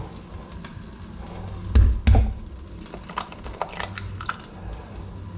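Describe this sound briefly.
Chef's knife chopping fresh parsley on a bamboo cutting board.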